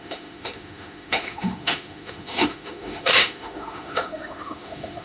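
Small metal parts clicking and tapping as they are handled and fitted together by hand: a scatter of faint ticks with one sharper click about three seconds in, over a faint steady hum.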